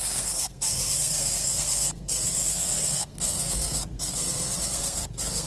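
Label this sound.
nestling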